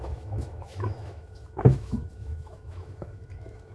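A person gulping water from a glass, with swallowing sounds and one louder throat sound about two seconds in.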